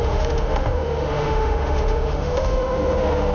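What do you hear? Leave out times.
Bobcat T320 compact track loader's diesel engine running steadily at high throttle, with a steady whine over a low rumble, as the loader pivots on its tracks.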